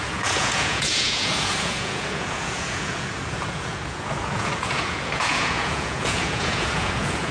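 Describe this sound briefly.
Ice hockey play on an indoor rink: a steady scraping hiss of skates on ice, broken by sharp cracks of stick, puck and boards.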